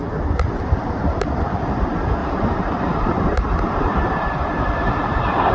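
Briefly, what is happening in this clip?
easyJet Airbus A320-family airliner arriving to land.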